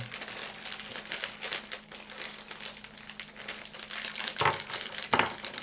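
Foil blind-bag packet crinkling as it is handled and opened, a steady crackle of small crinkles, with two sharper clicks near the end.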